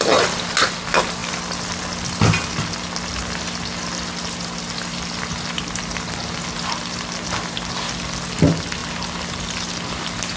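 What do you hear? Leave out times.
Sliced okra sizzling steadily in hot oil in a wok.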